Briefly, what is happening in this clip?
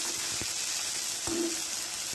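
Fresh fenugreek leaves and coriander sizzling as they are dry-fried without oil in a non-stick pan, the steady hiss slowly fading as the leaves wilt down.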